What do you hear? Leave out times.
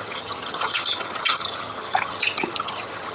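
Close-miked eating by hand.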